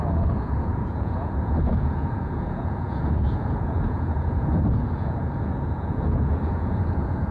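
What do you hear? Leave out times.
Car cabin road noise at motorway speed.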